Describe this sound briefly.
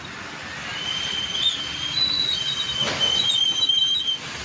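Steady rushing noise of a river in flood.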